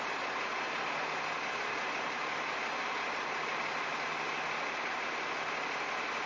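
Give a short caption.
Steady city road-traffic noise with an engine idling: an even hiss with a faint low hum that comes and goes.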